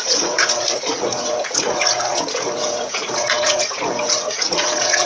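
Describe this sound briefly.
Electrolux LT13B 13 kg top-loading washing machine agitating a load in soapy water during its wash cycle: water sloshing and splashing around the drum, with the motor hum coming and going in short regular strokes as the agitator turns back and forth.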